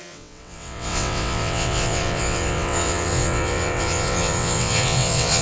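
Massey Ferguson 5S tractor's four-cylinder diesel running steadily as it pulls a chain meadow harrow, with a light rattle from the harrow's chains; the engine sound comes in about half a second in.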